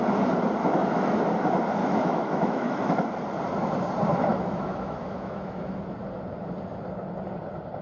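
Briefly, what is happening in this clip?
Keihan 3000 series electric train passing through the station at speed.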